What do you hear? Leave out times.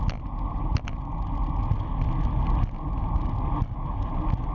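Steady wind rumble and road vibration on a bicycle-mounted camera riding fast in a racing pack, with scattered sharp clicks and knocks from the bike.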